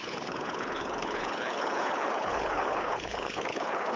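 Steady street traffic noise, with a few short low rumbles about halfway through.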